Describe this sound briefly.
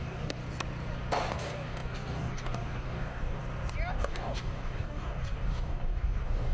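Sharp pops of pickleball paddles striking the plastic ball, coming at irregular intervals through a singles rally. Under them runs a steady low rumble, with faint distant voices now and then.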